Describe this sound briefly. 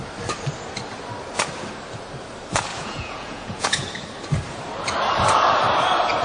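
Badminton rally.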